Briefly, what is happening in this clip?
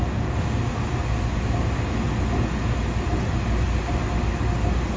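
Interior running noise of a Taiwan Railways EMU3000 electric multiple unit under way: a steady low rumble from the running gear, with a steady hum riding over it.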